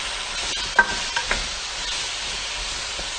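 Potato chunks sizzling in hot oil as a wooden spatula stir-fries them in a wok, with a few sharp knocks of the spatula against the pan, the loudest about half a second and a second in.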